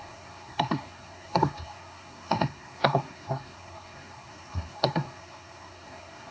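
Computer mouse button clicked about five times, each click a quick press-and-release pair of sharp ticks, over a very quiet background.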